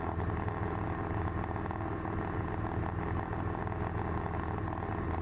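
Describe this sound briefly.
Grumman Tiger's four-cylinder Lycoming engine and propeller at takeoff power, a loud steady drone through the takeoff roll and climb-out.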